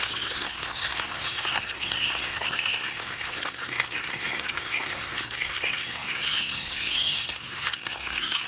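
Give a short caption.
Fountain water splashing and trickling steadily.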